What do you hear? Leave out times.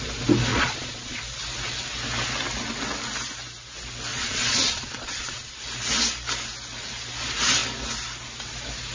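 Sponges being squeezed and dunked in a bucket of soapy pine-cleaner water, in repeated wet squeezes with the suds sizzling.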